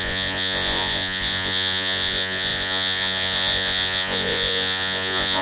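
Steady, shrill evening chorus of insects and frogs in tropical vegetation, holding at two high pitches without a break.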